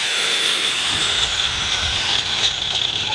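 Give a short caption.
Angle grinder cutting and grinding a steel bar clamped in a bench vise: a long stretch of loud grinding with a high whine.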